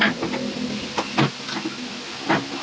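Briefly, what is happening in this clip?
Irregular knocks and clicks of hand work on laminated melamine board cabinets, as parts and hardware are handled and fitted; about fifteen sharp taps come at uneven intervals over a faint steady hum.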